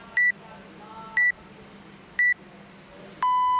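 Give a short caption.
Workout countdown timer.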